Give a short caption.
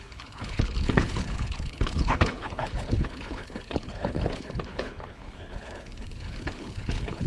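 Mountain bike riding down a rough, rocky trail.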